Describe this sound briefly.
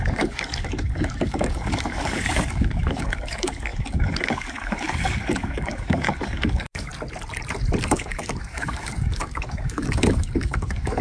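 Sit-on-top kayak being paddled across a lake: paddle strokes splashing and water slapping the hull, over a steady rumble of wind on the microphone.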